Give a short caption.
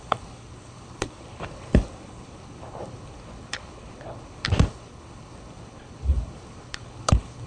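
Stomach gurgling, picked up through a phone microphone pressed against a shirt over the belly after drinking water: scattered sharp pops and clicks.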